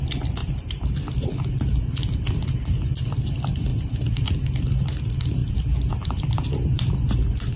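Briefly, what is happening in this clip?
Kitten licking a paste treat from a squeeze tube.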